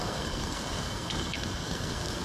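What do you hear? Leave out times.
Steady patter of rain falling on the pond and bank.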